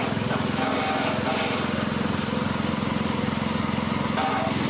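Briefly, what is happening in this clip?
Small engine running steadily, driving a grass chopper as grass is fed in and cut, with the chopping noise of the blades mixed into the engine sound.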